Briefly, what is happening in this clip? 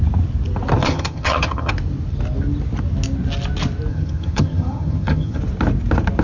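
Irregular sharp clicks and taps of a screwdriver and the plastic control-panel housing of a washing machine being handled while its control circuit board is fitted back in.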